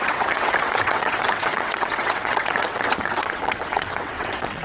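Crowd applauding: dense clapping that thins out and fades near the end.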